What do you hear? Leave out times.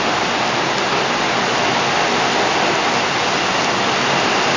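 Heavy rain pouring down steadily, a dense, even hiss of a downpour.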